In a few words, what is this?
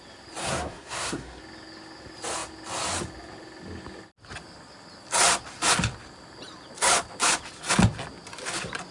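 knife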